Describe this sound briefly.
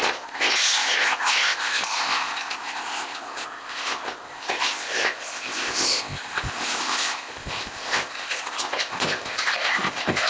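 Hockey skate blades scraping and carving across rink ice in long strokes, with sharp clacks of a hockey stick on pucks and ice.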